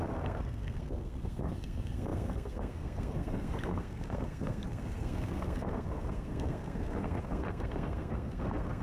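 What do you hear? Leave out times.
Wind rushing over the microphone as a Ghost Riot mountain bike rides fast down a dirt forest trail.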